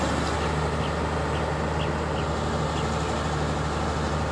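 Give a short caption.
Diesel engine of a Samsung wheeled excavator running steadily as the machine works.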